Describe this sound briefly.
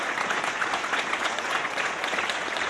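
Audience applauding.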